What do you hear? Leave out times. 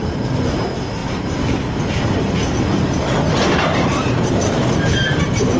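Container wagons of a freight train rolling past: a steady rumble of steel wheels on rail.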